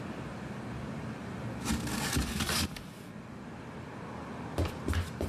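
Cardboard box flaps pulled open, a rustling of cardboard lasting about a second, about one and a half seconds in, over a steady background rumble like distant traffic. Near the end come a few quick footsteps.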